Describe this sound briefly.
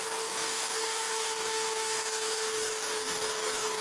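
Corded electric drill, clamped horizontally as a mini lathe, running steadily while its bit drills into a wood block fed in on a mitre slide.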